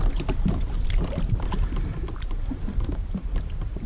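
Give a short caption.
Knocks, clicks and rustling from handling a rod and reel aboard a plastic pedal-drive fishing kayak, over a steady low rumble of wind on the microphone.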